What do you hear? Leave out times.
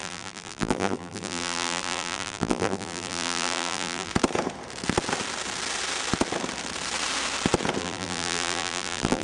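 Brothers Pyrotechnics 'Acid Rain' 24-shot combination roman candle barrage firing.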